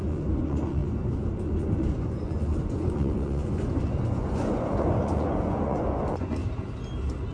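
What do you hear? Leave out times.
Passenger train running along the track, heard from on board as a steady low rumble.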